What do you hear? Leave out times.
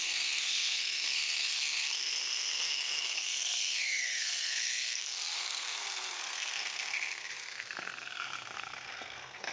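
Angle grinder with an abrasive cut-off disc cutting through the copper shell of a marine diesel's raw-water heat exchanger.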